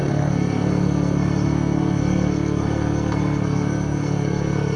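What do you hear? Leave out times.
A steady, low motor hum, like an engine idling.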